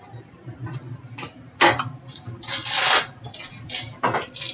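A trading card pack wrapper being torn open and the cards handled: a sharp snap a little under two seconds in, then a stretch of crinkling and a few short rustles.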